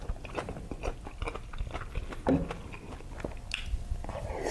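Close-miked eating sounds: a man chewing mouthfuls of jjajang noodles and beef rib meat, wet mouth noises with many small irregular clicks, and a longer, fuller smear of sound near the end as he takes in another mouthful.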